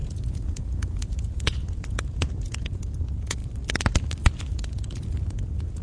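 Hands rolling a ball of shortbread dough between the palms and pressing it down onto a board, heard as soft handling noise with scattered small clicks and taps, and a quick run of them about three and a half seconds in, over a steady low hum.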